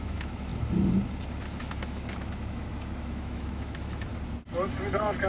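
Vehicle engine idling steadily, heard from inside the cab as a low rumble. It breaks off briefly near the end, and a voice follows.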